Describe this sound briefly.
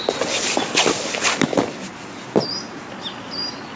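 Two people executing an aikido irimi nage throw on foam mats: feet scuffing and stepping, gi fabric swishing, and a few sharp thuds as the thrown partner lands.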